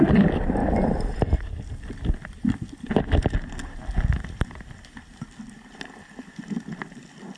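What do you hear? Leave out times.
Underwater noise of a freediver swimming with fins: water rushing and bubbling around the camera housing.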